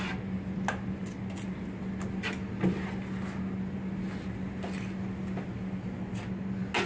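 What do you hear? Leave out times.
Six-inch drywall knife scraping joint compound along a taped drywall seam in repeated strokes, over a steady low hum.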